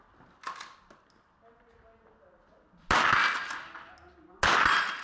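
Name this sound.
rifle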